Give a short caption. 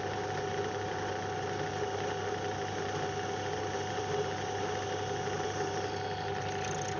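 Drill press running with a steady motor whine and hum while a twist bit drills holes in aluminium plate.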